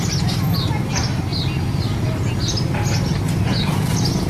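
A small bird chirping repeatedly: short, high, slightly falling notes, often in pairs, coming every half second to second, over a steady low rumble.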